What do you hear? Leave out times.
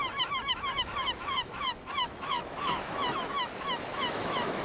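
Gulls calling in quick series of short, repeated cries over steady surf.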